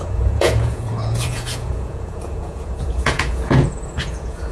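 Plastic Stampin' Up ink pad being handled and its hinged lid opened on a craft table: three sharp clicks and taps, the loudest near the end, with a soft rustle between.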